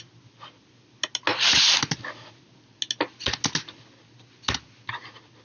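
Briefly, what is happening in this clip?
Computer keyboard keystrokes and mouse clicks while editing code, irregular and scattered, some in quick pairs and short runs.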